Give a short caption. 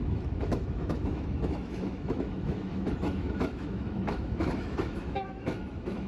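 Passenger coach wheels running over the track, a steady heavy rumble with rapid, irregular clacks, heard from the coach's open doorway.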